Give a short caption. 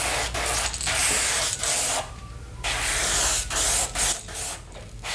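Airbrush hissing as it sprays paint along a crankbait lure's belly and sides. It sprays in spurts with short breaks.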